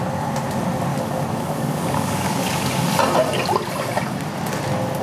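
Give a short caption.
White wine poured into a hot saucepan of onions cooked with flour, the liquid bubbling and sizzling steadily in the pan.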